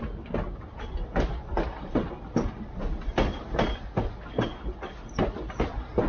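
Train wheels clickety-clacking over rail joints at running speed. The clicks come in quick pairs a few times a second over a steady low rumble.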